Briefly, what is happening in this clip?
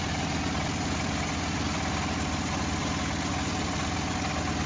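Band sawmill running with a steady hum as its band blade saws lengthwise through a large log.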